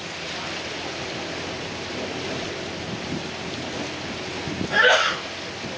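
Steady rushing noise of water and wind heard from aboard a moving boat on a lake, with one brief louder sound about four and a half seconds in.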